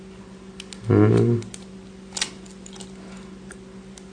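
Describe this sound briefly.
Light plastic clicks and taps as a small toy figure is pressed into a plastic Hot Wheels Wheelie Chair toy.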